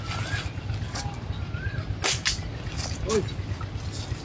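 A slingshot shot: one sharp snap of the rubber bands releasing about two seconds in, followed a moment later by a fainter crack.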